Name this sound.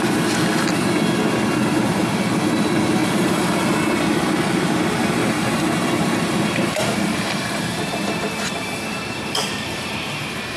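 drill press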